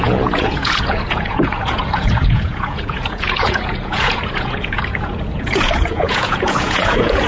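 Single-bladed paddle dipping and pulling through choppy seawater beside a small wooden outrigger canoe, with irregular splashes and water trickling off the blade, over the wash of the waves against the hull.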